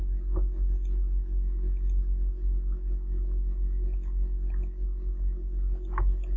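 A few computer mouse clicks over a steady low electrical hum, the clearest about half a second in and near the end.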